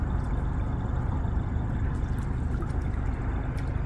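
Water sloshing and lapping around a small boat's hull, a steady low rumble under it, with a few faint ticks.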